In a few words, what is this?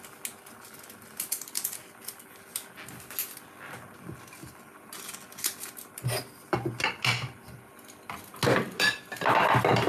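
spoon and pot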